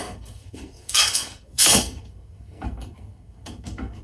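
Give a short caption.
Small end-grain wooden blocks being shifted and knocked into line on a clamping rack, and a bar clamp being handled: a run of knocks and short scraping slides.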